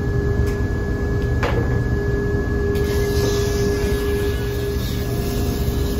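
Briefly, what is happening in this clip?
Pet nail grinder running with a steady high-pitched whine as its rotary drum files down a dog's nails.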